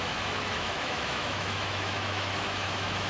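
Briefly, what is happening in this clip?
Steady rushing of a high waterfall, Steall Falls with its single 120-metre drop, a dense even noise of falling water.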